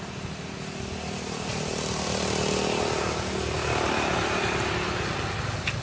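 Engine of a passing motor vehicle: a low steady hum with a faint whine that grows louder about one and a half seconds in.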